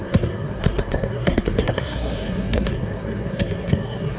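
Typing on a computer keyboard: a scattering of light, irregular keystroke clicks.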